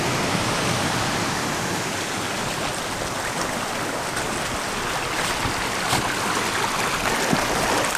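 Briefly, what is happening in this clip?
Fast-flowing stream water rushing steadily.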